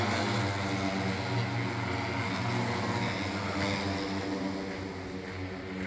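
Helicopter flying overhead, a steady pitched drone of rotor and engine that begins to fade over the last couple of seconds.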